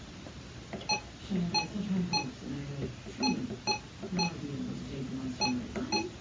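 RadioShack 12-262 weather alert radio beeping with each key press as its setup menu is stepped through: about eight short, quiet, irregularly spaced beeps.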